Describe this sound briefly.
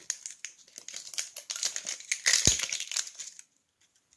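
Plastic wrapping of a LOL Surprise Pets ball crinkling as it is pulled and peeled by hand.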